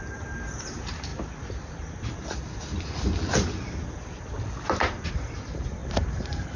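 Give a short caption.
Knife carving a whole roasted turkey on a wooden cutting board: faint cutting through crisp skin and meat, broken by a few sharp clicks and knocks.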